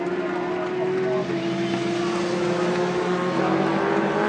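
Several racing superbike engines at high revs, a steady pitched engine drone from a pack of bikes. About three and a half seconds in, one engine note rises as a bike accelerates.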